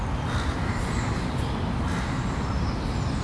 St James's Park. London - St James's Park Early Morning
This was recorded at about 07:20. It includes the sounds of nature, an emergency service vehicle travelling towards Trafalgar Square along The Mall, a rather impressive motor bike and various joggers and walkers.
London, UK, 15 June, 07:20